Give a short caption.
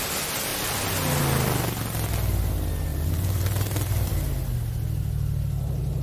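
Airboat engine and caged propeller running.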